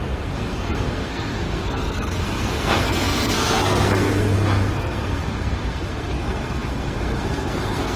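Steady low rumble of a container freight train's wagons rolling past on a bridge. A car drives by close up about three seconds in, the loudest moment.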